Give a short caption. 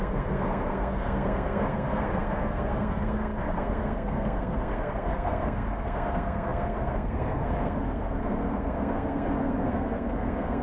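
Onboard running sound of an Astram Line 6000-series rubber-tyred guideway train under thyristor chopper control: a steady rumble of the tyres on the guideway.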